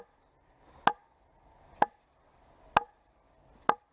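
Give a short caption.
A hatchet striking logs: a few light knocks and rustling.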